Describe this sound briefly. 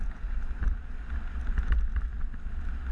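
Wind buffeting the microphone of a bike-mounted action camera, over the steady clatter of mountain-bike tyres rolling fast over hard dirt and loose gravel.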